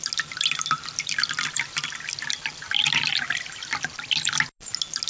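Water drops falling into a pool of water, irregular drips and plinks, thicker and louder for a moment about two and a half seconds in. The sound cuts out briefly near the end.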